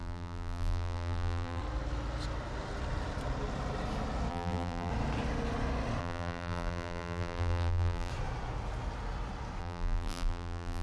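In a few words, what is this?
road traffic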